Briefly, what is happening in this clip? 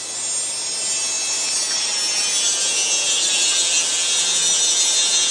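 Battery-powered toy crane's electric winch motor and plastic gears whining steadily as it reels in the cable, hoisting a toy bulldozer.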